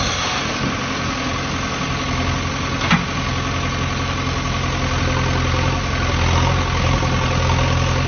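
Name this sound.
engine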